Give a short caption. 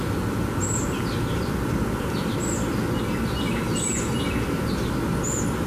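Juvenile red-bellied woodpecker begging: short, high-pitched calls repeated over and over, the call of a hungry fledgling asking to be fed, over a steady background hiss.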